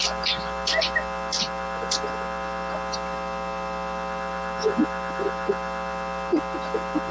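Steady electrical mains hum with a buzzy stack of overtones, holding one unchanging pitch throughout, with a few faint short sounds scattered over it.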